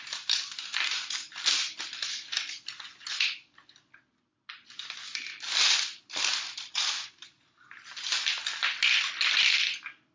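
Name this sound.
popsicle sticks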